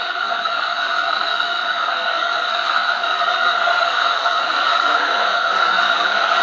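Motorcycle on the move, heard as steady wind and road rush on a bike-mounted camera's microphone, slowly getting louder as the bike gathers speed.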